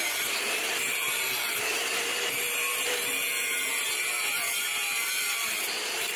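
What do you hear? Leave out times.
Angle grinder with a thin cutoff disc gouging a groove along a crack in a metal headlight bracket, grinding out the crack before it is filled with MIG weld.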